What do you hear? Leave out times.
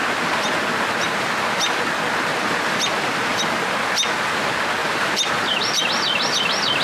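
A small waterfall splashes steadily into a pool.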